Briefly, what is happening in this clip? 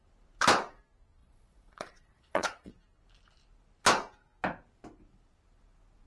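A！CTION C96 Red9 cap-firing model gun going off in several sharp, irregularly spaced cracks, with quieter metal clicks and clacks of the bolt and hammer between shots as the gun is worked by hand. The bolt is catching and has to be helped along, which the shooter puts down to progressing wear on the bolt.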